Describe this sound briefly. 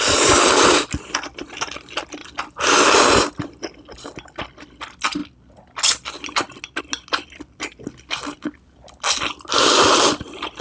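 Close-miked eating of cheese ramen noodles.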